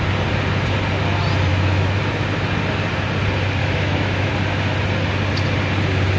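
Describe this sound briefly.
Floodwater rushing through a flooded street.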